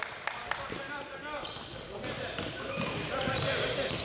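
A basketball dribbled on a gym court: three quick bounces in the first second, at about four a second.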